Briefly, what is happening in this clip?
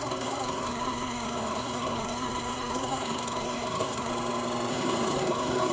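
Brushed motor driving a three-phase generator by belt, running under load with a steady hum and whine that slowly grows louder and higher as its speed is raised.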